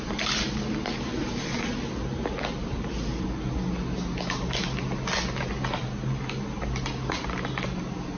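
Plastic carrier bag rustling, then brown paper food wrapping crinkling and crackling as it is pulled open, in short irregular crackles over a low steady hum.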